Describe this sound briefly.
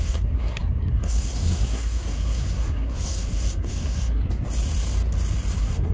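Motul Chain Lube Off Road aerosol hissing onto the inside of a motorcycle drive chain in a run of sprays with brief breaks, while the chain is turned slowly past the nozzle with a steady rubbing.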